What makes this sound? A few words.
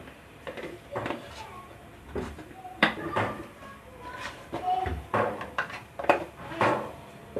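dishes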